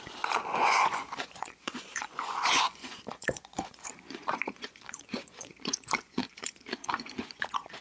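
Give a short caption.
Close-miked mouth sounds of eating an Oreo McFlurry from a spoon: wet smacking and chewing of soft ice cream with cookie bits, with several louder bursts between quieter stretches.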